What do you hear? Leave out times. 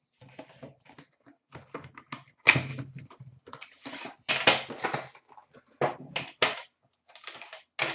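Cardboard hockey card box being handled and opened by hand: a scatter of short taps, clicks and scuffs of cardboard.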